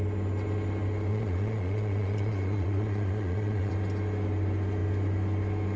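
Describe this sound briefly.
Caterpillar D10T bulldozer's C27 diesel engine working under load as the dozer climbs a steep ramp, heard from inside the cab.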